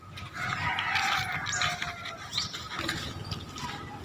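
A rooster crowing once, faint, starting about half a second in and lasting around two seconds, over a low steady rumble.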